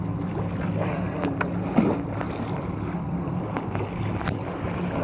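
Small waves lapping against a rocky lakeshore, with a few light splashes and a low steady hum underneath.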